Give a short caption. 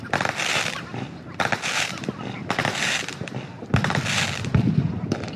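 Fireworks going off: a string of sharp bangs, several close together, with crackling between them.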